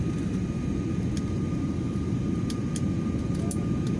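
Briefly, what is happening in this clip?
Passenger airliner in flight, heard from inside the cabin: a steady low rumble of engines and airflow.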